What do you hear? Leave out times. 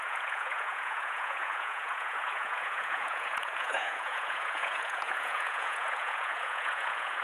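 Mountain stream running over rocks: a steady, even rush of water with no change, with a few faint clicks.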